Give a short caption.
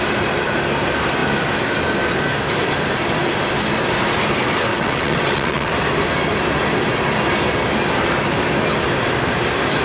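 Loaded-or-empty CSX coal cars of a freight train rolling past, steel wheels on rail giving a steady rolling noise with clickety-clack over the rail joints and a few sharp clicks.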